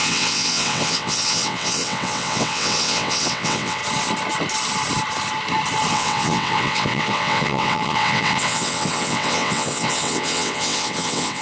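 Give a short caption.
Wood lathe running while a tool works the spinning wood: a continuous scraping, rasping sound over a steady whine, the scraping easing off briefly a few times.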